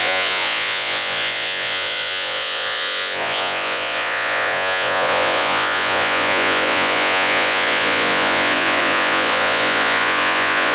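Several small youth race snowmobiles running on a snocross track, their engines revving so the pitch rises and falls, over a steady wash of engine and track noise.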